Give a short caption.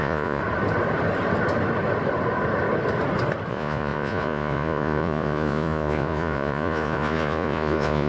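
Miniature park train running along its track, heard from an open passenger car: a steady, continuous rumble and rattle of the cars' wheels on the rails.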